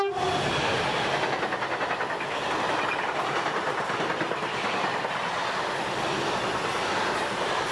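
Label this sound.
train horn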